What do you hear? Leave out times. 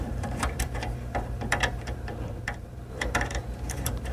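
Small screwdriver working the screw terminals on a DSC PowerSeries NEO alarm panel's terminal strip to free the jumper wire between PGM1 and Zone 1: irregular light clicks, over a steady low hum.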